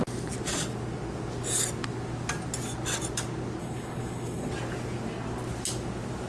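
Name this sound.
microscope slide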